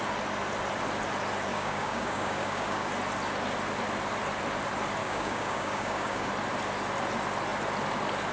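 Aquarium equipment running: a steady rush of moving water with a low, constant hum underneath.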